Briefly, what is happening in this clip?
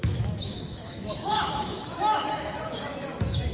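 A basketball bouncing on a hardwood gym floor during play, in repeated thuds, with players and spectators calling out, all echoing in the gymnasium.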